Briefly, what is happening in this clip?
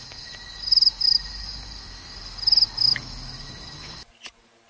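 Crickets and other night insects calling: a steady high trill with louder chirping pulses now and then.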